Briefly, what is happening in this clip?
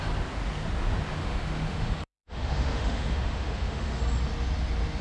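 Outdoor street ambience: wind rumbling on the microphone over traffic noise.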